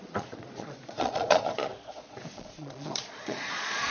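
Light knocks and rubbing of thin bent wooden strips for a setar bowl being handled and bound together with a strap, with faint voices. About three and a half seconds in, an electric motor starts up and spins up to a steady whine.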